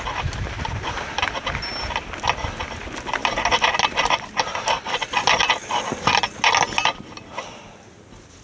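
Mountain bike clattering and rattling over a rough trail, with many irregular knocks from the tyres, chain and frame. The loudest sharp knock comes about seven seconds in, and the sound then drops away almost to silence as the bike comes to a stop.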